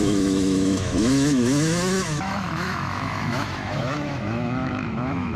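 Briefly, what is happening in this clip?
Suzuki motocross bike's engine revving hard under load, its pitch rising and falling over and over as the rider works the throttle and gears.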